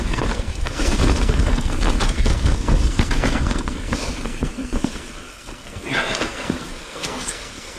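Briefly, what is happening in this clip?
Mountain bike ridden down a leaf-covered rocky singletrack: tyres rolling over dry leaves, dirt and rock, with many small rattles and knocks from the bike over the bumps and a steady low rumble.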